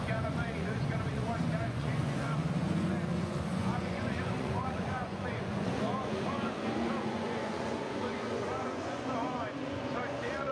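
A pack of V8 saloon race cars at full throttle on a dirt speedway oval, many engines running together as a loud, steady, dense roar at the start of a race.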